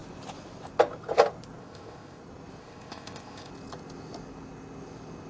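Hand work on PVC conduit and tools: two sharp knocks about a second in, then a scatter of lighter clicks and rattles, over a faint steady hum.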